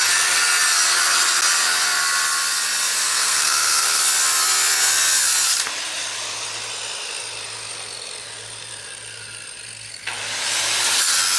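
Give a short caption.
Electric angle grinder with a cut-off disc cutting through rusted steel nuts and bolts on a lawn mower's wheel bracket, in three long spells of loud grinding with the motor running free between cuts.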